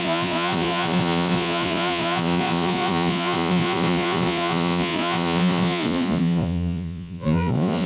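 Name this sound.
motorcycle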